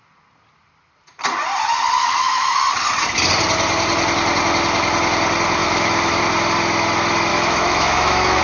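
Ferris SRS Z2 stand-on mower's Briggs & Stratton engine starting from cold: it cranks and catches suddenly about one and a half seconds in with a rising pitch, then settles into a steady run from about three and a half seconds in, left running to warm the oil.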